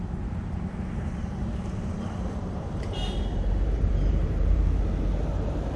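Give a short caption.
Street traffic noise.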